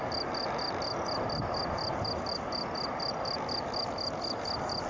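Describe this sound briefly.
A cricket chirping in a fast, even run of high-pitched pulses, pausing briefly a couple of times, over a faint steady rushing background.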